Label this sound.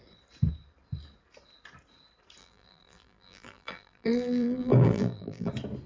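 human voice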